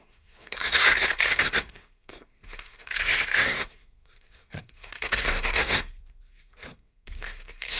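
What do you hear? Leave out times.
Hook-and-loop (Velcro) fastener being peeled apart again and again as small Velcro-backed pieces are pulled off a board.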